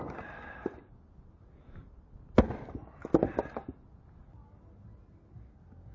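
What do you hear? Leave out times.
Splitting maul striking a log on a chopping block.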